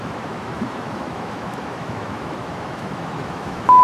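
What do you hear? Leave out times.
Steady rushing of a creek running over rocks.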